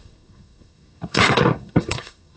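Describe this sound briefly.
Scattered light clicks and taps of a QuickDisk drive's metal chassis and small parts being handled.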